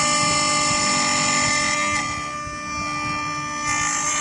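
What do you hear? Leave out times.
ART1325R CNC router spindle running with a steady high whine as its cutter carves a wooden workpiece turning on the rotary fourth axis.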